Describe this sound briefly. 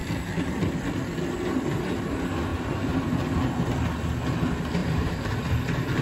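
Model railway 0-4-0 locomotive in CR livery running steadily around a test oval with three four-wheeled coaches in tow.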